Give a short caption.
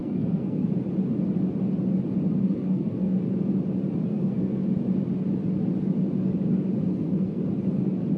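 Steady cabin drone of an Airbus A319-114 airliner on approach, heard from a window seat over the wing: the CFM56 engines and the airflow make an even rushing noise with a constant low hum that does not change.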